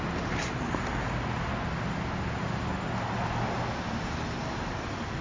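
Steady outdoor rumble of road traffic and vehicles, with a few faint clicks.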